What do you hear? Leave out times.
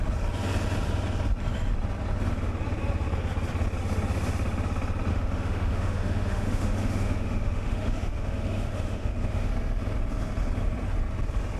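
Motorcycle engine running steadily while the bike is ridden along a wet dirt track, with a constant deep rumble and a steady rush of noise over it.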